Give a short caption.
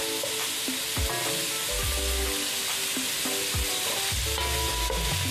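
Shrimp sizzling as they fry in oil in a nonstick wok, stirred with a wooden spatula.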